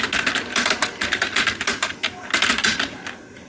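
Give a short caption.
Computer keyboard typing in fast runs of keystrokes.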